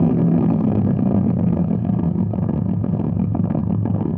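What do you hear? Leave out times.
Mr. Chord Time Machine delay pedal feeding back on itself through a Vox AC15 amp.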